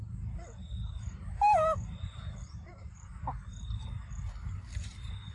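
A macaque gives one short, wavering squeal about one and a half seconds in, falling slightly in pitch. Faint high chirping repeats in the background over a steady low rumble.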